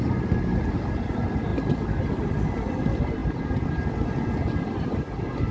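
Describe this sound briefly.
City street traffic: cars and motor scooters passing on a cobbled road, a steady low rumble.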